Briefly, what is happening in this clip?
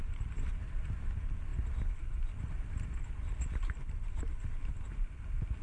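Wind buffeting the camera microphone while riding a bicycle: a loud, steady low rumble that keeps flickering up and down.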